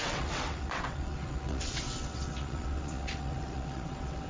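Dirty water being let out through the drain hose of a Kaivac 17501 cleaning machine's recovery tank: a short hissing rush as the hose opens, a knock about a second in, then a few faint handling clicks over a steady low hum.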